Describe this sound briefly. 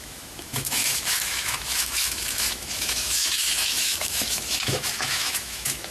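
Tissue paper and paper sticker sheets rustling and crinkling as they are handled and laid down, with a few light taps of paper on the mat.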